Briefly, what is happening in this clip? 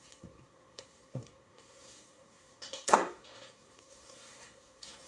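Containers and utensils handled on a stainless steel work table: a few light knocks.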